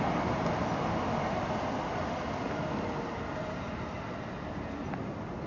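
Steady low background rumble, like distant traffic, easing slightly over the seconds.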